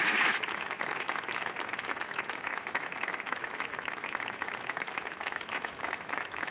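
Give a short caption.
Audience applauding.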